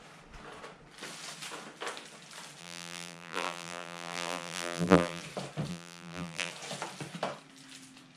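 Unboxing noise: a plastic bag crinkling and cardboard packaging being handled, with irregular rustling and a few knocks, the loudest about five seconds in.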